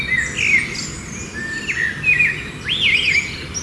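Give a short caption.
Several birds singing and calling over one another.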